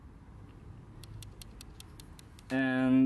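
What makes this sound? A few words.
piston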